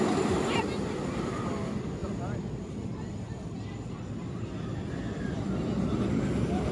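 Motorbike-style roller coaster train (Velocity) running along its steel track, a steady rumble that grows louder near the end as the train comes close overhead, with faint voices.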